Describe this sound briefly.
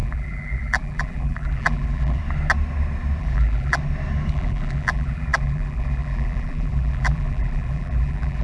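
Airflow rushing over a camera microphone during paraglider flight: a loud, steady wind rumble, with scattered sharp clicks throughout.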